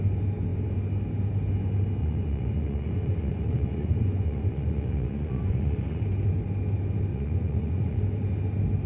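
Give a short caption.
Turboprop engine and propeller of an ATR 72 heard inside the cabin in flight: a loud, steady low drone with a fainter higher whine over it, unchanging throughout.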